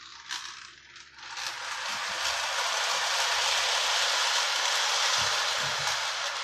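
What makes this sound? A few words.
model train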